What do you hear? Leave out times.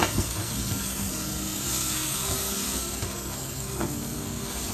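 Bean sprouts sizzling in a non-stick wok as a wooden spatula stirs and tosses them. Frequent light knocks and scrapes of the spatula against the pan come over a steady frying hiss.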